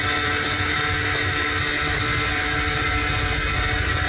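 Small motor of a miniature toy water pump whirring steadily with a constant high whine, as the pump runs and pushes out a stream of water.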